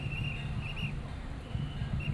Matsu Pilgrimage Procession, Traffic sound, A lot of people, Directing traffic, Whistle sound, Gongs and drums